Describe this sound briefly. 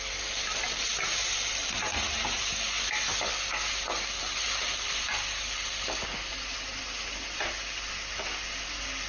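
Chopped tomato and onion sizzling in hot oil in a stainless steel kadai, stirred with a spatula that scrapes and taps against the pan.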